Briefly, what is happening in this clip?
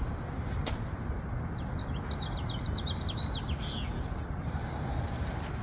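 A songbird chirping in two quick runs of short, high notes, over a steady low rumble.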